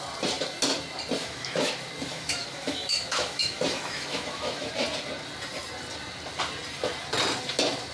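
Egg frying in hot oil in a nonstick pan: a steady sizzle broken by irregular sharp crackles and clicks.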